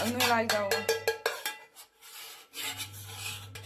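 Rubbing and scraping with light knocks and clinks as steel kitchen bowls and a spoon are handled.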